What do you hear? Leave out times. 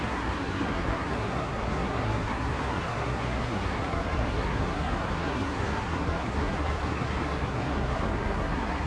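Steady rush of a shallow river flowing along its bank.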